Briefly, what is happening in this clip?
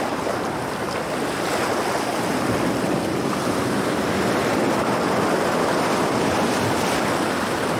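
Ocean surf.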